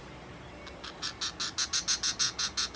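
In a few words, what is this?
budgerigar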